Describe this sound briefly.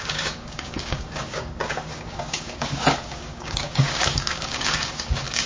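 Trading-card foil packs and a cardboard box being handled.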